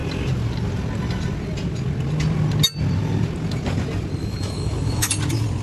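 A steady low mechanical rumble, like a running engine or machine, that drops out for a moment about halfway through. A few faint clicks come near the end.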